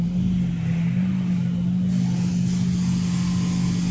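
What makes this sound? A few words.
test machine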